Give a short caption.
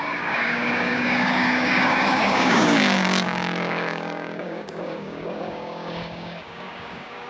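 Rally cars at speed on a tarmac stage, engines revving hard in turn.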